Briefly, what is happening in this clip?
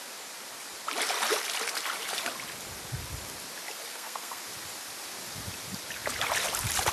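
A hooked eel splashing and thrashing at the water's surface as it is reeled in toward the bank.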